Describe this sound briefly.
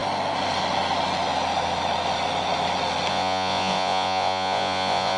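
John Deere 6910 tractor's six-cylinder diesel engine working steadily under load as it pulls a five-furrow plough through the soil. It grows gradually louder as the tractor comes closer.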